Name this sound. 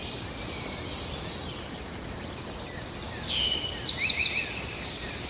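bird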